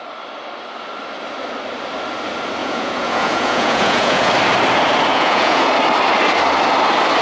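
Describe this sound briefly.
Electric freight train passing close by at speed: a long run of container flat wagons, mostly empty, with their wheels running over the rails.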